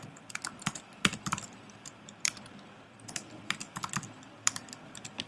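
Typing on a computer keyboard: irregular, fairly quiet key clicks in short runs as a few words are typed.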